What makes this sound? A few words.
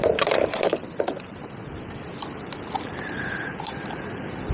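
clicks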